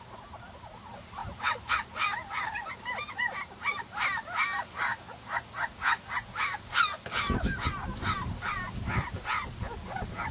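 Three-week-old German Shepherd puppies squealing and crying, many short high-pitched cries in quick succession starting about one and a half seconds in. A low rumble joins from about seven and a half seconds in.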